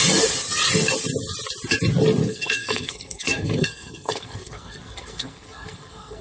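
Metal ladle stirring inside a brass cooking pot, knocking against its sides several times. A sizzling hiss from the hot pot fades out in the first second or so.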